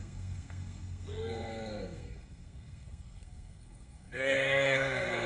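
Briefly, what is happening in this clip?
Cattle mooing: three long calls.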